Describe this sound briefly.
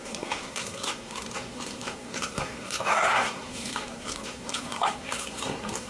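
Close-miked chewing of deep-fried, breaded baby back ribs: scattered crisp crunches and wet mouth clicks.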